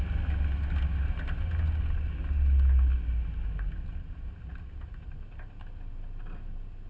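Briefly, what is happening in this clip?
A car driving along, heard through a camera mounted low on its side.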